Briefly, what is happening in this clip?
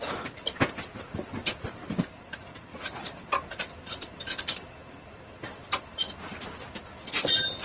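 Scattered metallic clinks and taps of wrenches and hydraulic fittings being handled and tightened on a mower frame.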